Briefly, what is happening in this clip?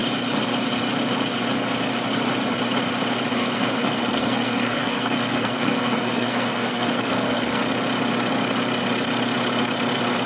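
Milling machine running with an end mill side-cutting one of the hex flats on a metal part held in a collet block.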